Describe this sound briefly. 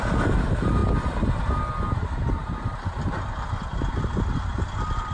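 Volvo A40E articulated dump truck's six-cylinder diesel engine running.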